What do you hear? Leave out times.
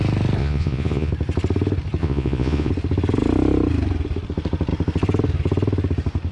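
Motorcycle engine running steadily under way on a trail.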